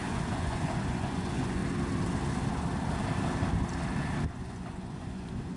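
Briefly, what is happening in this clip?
New Holland combine harvester at work cutting oilseed rape: a steady drone of its diesel engine and threshing machinery.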